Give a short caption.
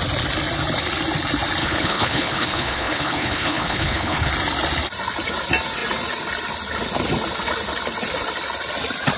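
Shallow runoff water running and trickling through a small muddy channel and pouring over a low step, over a steady high-pitched insect buzz.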